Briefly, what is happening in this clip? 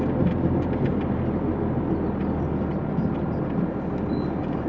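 Caterpillar D9 bulldozer's diesel engine running steadily while the dozer travels, heard from the operator's seat, with faint scattered clicks and rattles.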